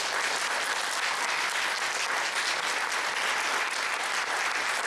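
An audience applauding steadily, many hands clapping at once, starting right at the close of a lecture.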